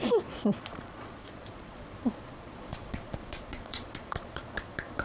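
A woman's brief high vocal sound in the first second, then a quick, even run of about a dozen sharp clicks, about five a second, lasting a little over two seconds.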